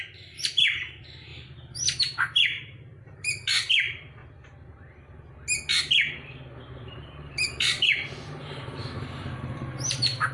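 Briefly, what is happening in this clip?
Racket-tailed drongo (srigunting krantil) calling over and over.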